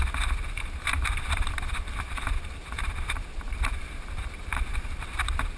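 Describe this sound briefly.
Mountain bike climbing a loose gravel track, heard from a bike- or helmet-mounted action camera. A steady low wind rumble on the microphone runs under irregular crunches and clicks of the tyres over stones.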